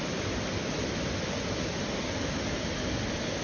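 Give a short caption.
Waterfall pouring down a rocky cliff into a stream: a steady, loud rush of falling water heard close up.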